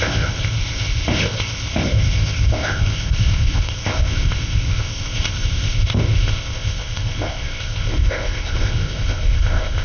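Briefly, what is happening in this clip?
Shrimp sizzling in butter on a flat-top griddle, with a spatula scraping and tapping on the griddle now and then.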